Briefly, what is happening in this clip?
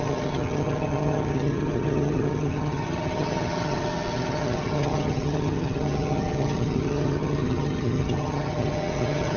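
John Deere 5830 self-propelled forage harvester running under load while chopping corn, heard from inside the cab: a steady drone of engine and chopper tones.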